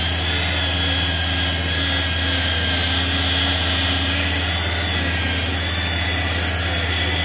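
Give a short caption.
Electric rotary polisher with a foam pad running on car paint. Its motor gives a steady whine that wavers slightly in pitch.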